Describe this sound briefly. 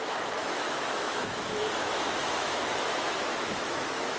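Hurricane wind and storm-driven harbour waves making a loud, steady rush of noise.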